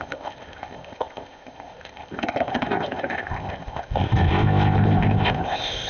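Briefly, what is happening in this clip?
Scuba diver breathing through a regulator, heard underwater: each inhalation hisses through the demand valve and each exhalation bubbles out of the exhaust.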